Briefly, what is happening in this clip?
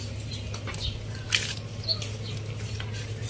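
A hand brushing and handling tomato plant leaves: faint scattered rustles and small clicks over a steady low hum.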